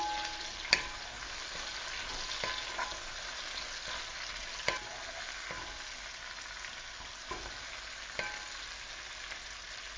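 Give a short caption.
Onion and tomato sizzling in oil in a pot, stirred with a wooden spoon, with scattered light clicks.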